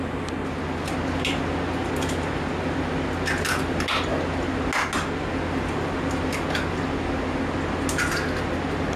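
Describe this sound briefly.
Eggs being cracked into cake batter.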